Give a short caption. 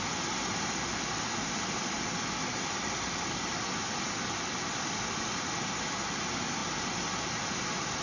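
Gas-fired powder spray-welding torch running steadily, a continuous hissing rush of flame and spraying metal powder, as a build-up coat goes onto a worn bearing journal on a turning motor shaft. A fume extractor runs under it.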